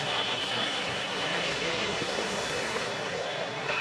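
Busy street noise: a steady rumble of traffic with a faint murmur of voices.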